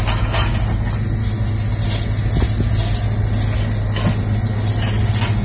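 Steady low hum with faint scattered clicks and rattles, heard while a shopping cart rolls along a store aisle.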